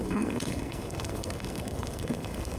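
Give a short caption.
Log fire crackling in a fireplace: faint, scattered small pops and snaps.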